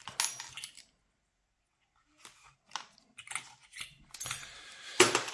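Small metal lock picks and tensioners clinking and rattling as they are handled and slid back into a pick case: a few light clicks, a brief silent gap, then busier, louder handling near the end.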